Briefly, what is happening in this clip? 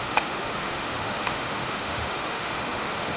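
Heavy rain falling steadily.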